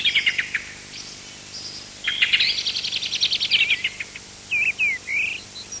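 Songbirds singing: a fast trill falling in pitch at the start, a second one about three seconds later, then shorter wavering and high chirping notes near the end.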